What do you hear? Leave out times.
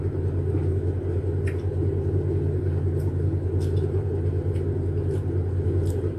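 A steady low hum, with a few faint brief clicks of eating as a citrus segment is peeled and chewed.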